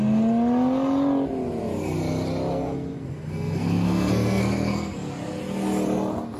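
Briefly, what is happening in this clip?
Several cars' engines accelerating hard one after another as they pull away, each engine note climbing in pitch as the revs rise, with a loud swell as each passes.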